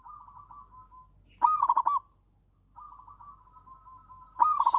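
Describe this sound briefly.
Zebra dove (perkutut) cooing.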